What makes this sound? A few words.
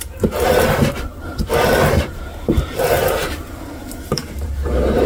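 scraper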